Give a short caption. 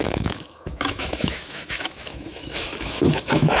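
Cardboard shipping box being torn and pulled open by hand.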